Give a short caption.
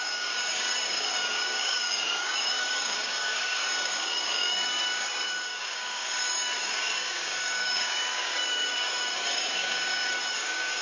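Electric rotary polisher with a white buffing pad running steadily against a truck's painted panel, working polishing compound into the paint.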